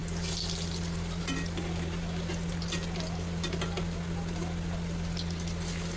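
Batata vadas deep-frying in hot mustard oil in a kadai, a steady sizzle, with scattered light clicks as a slotted metal spoon turns them over. A steady low hum runs underneath.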